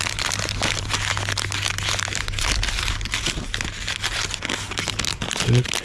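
Plastic packaging crinkling as it is handled: a dense, continuous run of small crackles and clicks over a steady low hum.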